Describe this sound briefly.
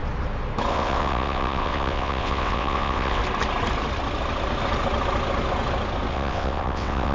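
A DAF truck's diesel engine idling steadily, a constant low rumble.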